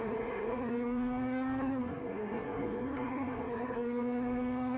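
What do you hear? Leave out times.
GT3 race car engine heard from inside the cockpit, accelerating hard and shifting up through the gears.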